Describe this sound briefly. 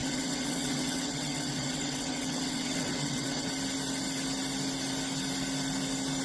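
Ship's hatch-cover hydraulic machinery running steadily, a loud mechanical hum with a constant low tone, as the hatch cover settles onto its landing pad.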